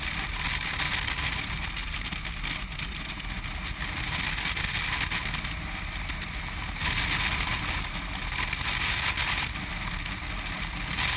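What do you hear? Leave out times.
BMW R1200RT motorcycle running at steady motorway speed: a continuous rush of wind over the microphone with the air-cooled boxer twin and tyre noise underneath.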